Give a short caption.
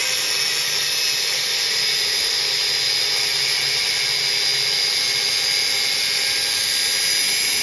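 Handheld angle grinder running and cutting into the hub at the bottom of a top-load washing machine's drum.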